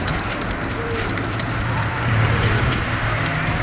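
Several domestic pigeons cooing, over a steady low hum.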